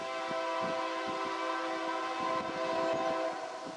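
Diesel locomotive air horn of an approaching freight train, the lead unit a GE AC4400CW, sounding one long multi-note chord that stops about three and a half seconds in. A faint low rumbling lies under it.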